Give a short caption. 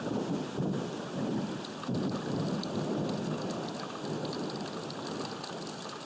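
Steady rain hiss.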